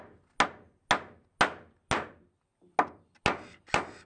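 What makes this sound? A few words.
hammer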